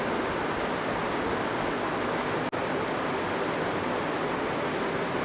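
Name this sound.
background noise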